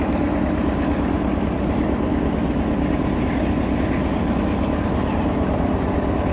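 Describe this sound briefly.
GE Dash 9-40CW diesel locomotive's 16-cylinder engine working at full throttle, hauling a freight train up the grade. A steady, deep engine drone that grows gradually louder as the locomotive approaches.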